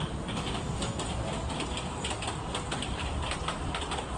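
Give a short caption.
Kurobe Gorge Railway trolley train running on its narrow-gauge track.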